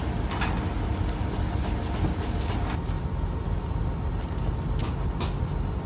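Low, steady rumble of heavy machinery running, with a few short knocks; it eases near the end.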